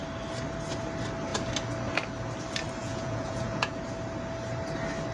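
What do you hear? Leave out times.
Steady mechanical hum with a constant whine, and a few sharp light clicks of a screwdriver turning out the screws that hold the ceiling fan motor's cover.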